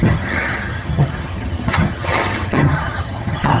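A few scattered light knocks and thuds of a wooden board shelf hung on ropes being touched and moved by hand. The two loudest knocks fall in the second half.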